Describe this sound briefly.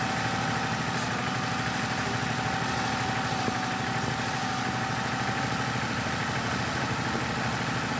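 Backhoe's diesel engine running steadily.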